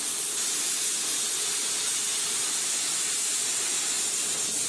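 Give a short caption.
Plasma cutter cutting through sheet metal: a loud, steady hiss of the arc and compressed air.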